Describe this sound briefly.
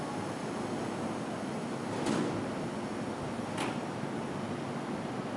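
Steady hum of a Seibu 30000 series electric train standing at a station platform, its air conditioning and auxiliary equipment running.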